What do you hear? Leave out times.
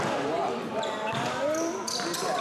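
Voices calling out and chattering throughout, echoing in a large gym, with a basketball bouncing on the court floor as it is dribbled.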